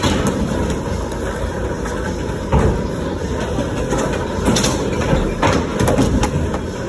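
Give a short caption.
Skateboard wheels rolling on a concrete floor, a steady low rumble.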